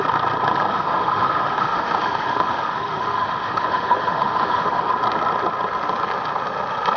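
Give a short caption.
A boat's engine and propeller drone heard underwater.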